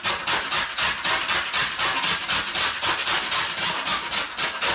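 Fresh horseradish root grated on a metal box grater: rapid, even scraping strokes, about five a second.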